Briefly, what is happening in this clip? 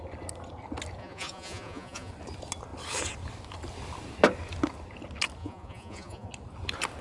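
People eating spicy braised chicken and baby octopus: chewing, slurping, and chopsticks and a ladle clicking and scraping against bowls and the cast-iron pan, heard as many short separate sounds.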